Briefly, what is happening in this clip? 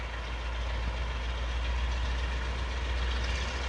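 Class 35 Hymek diesel-hydraulic locomotive working its train, its Maybach V16 diesel engine running hard with a steady deep drone.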